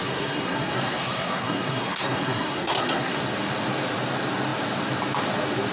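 Kitchen items knocking on a stainless gas stovetop as a sauce bottle is set down and a plastic tub is picked up: one sharp knock about two seconds in, two or three more about three seconds in, and a light click near the end, over a steady background hum.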